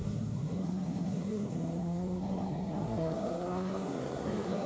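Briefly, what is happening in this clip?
A vehicle engine running steadily under way.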